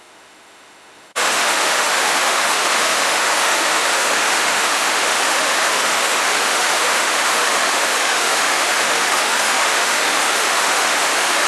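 Shallow river running and babbling, a steady rush of water that cuts in abruptly about a second in, after near silence.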